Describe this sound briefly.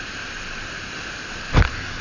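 Water washing against a sea kayak's hull, heard through a camera mounted on the deck.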